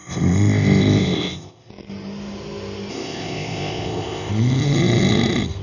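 A man snoring loudly in his sleep: two long snores about four seconds apart, each rising slightly in pitch as it starts, with softer breathing between them.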